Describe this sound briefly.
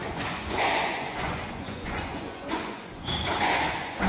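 Squash rally.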